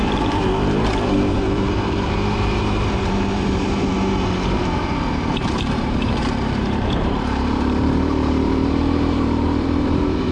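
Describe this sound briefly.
Rieju Marathon Pro 125 enduro motorcycle's engine running while riding, its revs repeatedly dropping off and climbing again as the throttle is worked.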